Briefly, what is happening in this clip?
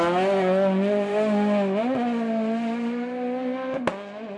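Peugeot 208 R2 rally car's 1.6-litre four-cylinder engine revving hard through a hairpin, the note rising and falling with throttle blips and gear changes.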